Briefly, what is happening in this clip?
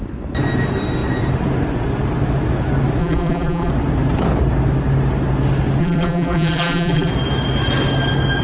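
LA Metro P3010 light-rail train moving through the station with a steady low hum and running noise. Its wheels squeal in high tones on the curved track.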